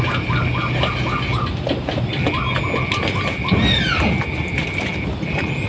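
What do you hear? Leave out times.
An Etawa crossbred goat buck eating wet bran mash (comboran) from a rubber bucket, slurping and chewing with small scattered knocks.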